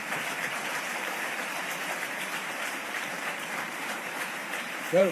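Large audience applauding steadily, a sustained even wash of clapping; a man's voice comes back in near the end.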